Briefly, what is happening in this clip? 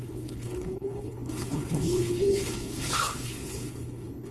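Clear plastic packaging crinkling and rustling in several short bursts as it is handled and pulled open.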